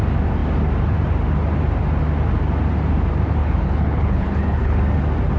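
Steady low hum and rumble of outdoor background noise, with a constant mechanical drone in the low range.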